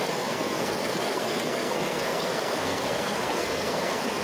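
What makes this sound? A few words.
river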